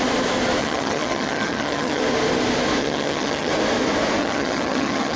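Santiago Metro train running, heard from inside the passenger car: a loud, steady running noise with faint whining tones in it.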